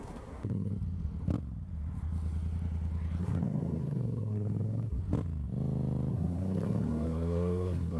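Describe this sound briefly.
Yamaha FZ motorcycle engine pulling away and accelerating hard, its pitch climbing through each gear with several quick upshifts.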